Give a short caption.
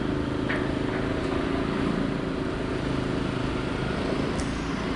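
Engine of a moving road vehicle running through city traffic, its pitch shifting as the speed changes.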